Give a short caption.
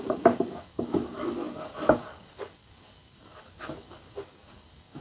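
Pine board and MDF sheet being handled on a tabletop: a run of light wooden knocks and short scrapes as the board is slid into place.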